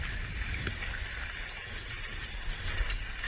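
Skis sliding and scraping over packed snow in a steady hiss as the skier glides off the chairlift, with a few light clicks near the start. A low rumble of wind runs on the helmet-camera microphone.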